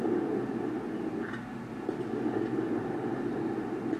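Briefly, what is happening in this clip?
Fireworks display going off: a dense, steady rumble of many bursts, with scattered sharper pops.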